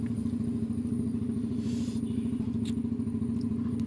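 Small engine running at a steady idle with a fast, even pulse and no change in speed, with a few light clicks over it.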